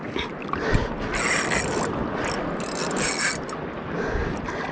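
Heavy spinning fishing reel buzzing mechanically in two short bursts, about a second apart, while it works against a big hooked fish pulling on the bent rod.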